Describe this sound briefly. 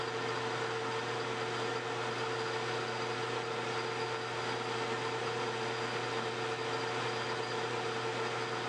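Metal lathe running steadily with its motor and gear drive giving a constant hum and whine, while a carbide tool turns down brass bar stock to size for a bushing.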